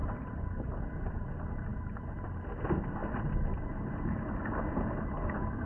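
Axial SCX10 III scale RC rock crawler driving slowly over boulders: a steady low hum from its electric motor and geared drivetrain, with a few short clicks as tyres and chassis knock on the stone.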